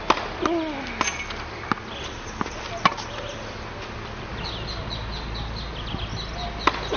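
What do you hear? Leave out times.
Tennis ball struck by a racket and bouncing on a hard court.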